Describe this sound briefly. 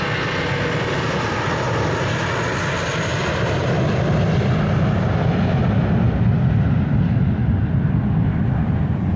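Airbus A320 jet engines at takeoff power.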